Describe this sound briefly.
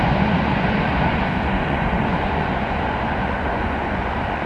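ED4M electric multiple unit running along the track: a steady rumble with a faint whine that slowly fades as the train draws away.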